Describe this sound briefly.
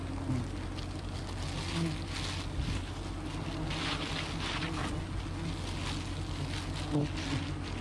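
A swarm of wild honeybees buzzing around a freshly cut honeycomb.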